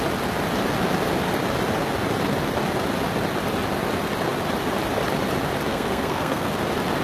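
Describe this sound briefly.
Heavy downpour: dense, steady rain pouring down without a break.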